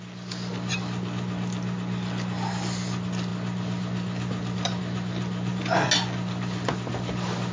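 A few light clicks of a metal spoon against a plate while food is wrapped in a lettuce leaf, the sharpest about five and a half seconds in, over a steady low hum.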